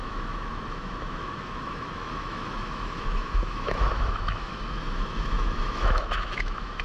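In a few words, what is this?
river rapids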